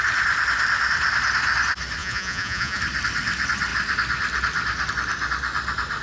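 Simulated steam-locomotive chuffing played from the DCC sound decoders (LokSound 4 running a JNR C11 sound project) of two double-headed HO-scale model steam locomotives, a KATO C56 and a Tramway C12, as they run with a train: a steady, quick, even chuff rhythm, quieter from about one and a half seconds in.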